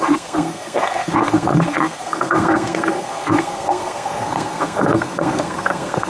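Underwater sound picked up by a diver's camera: irregular clicks, knocks and crackles from the water and the diver's own movement, with a faint steady tone from about three and a half seconds in.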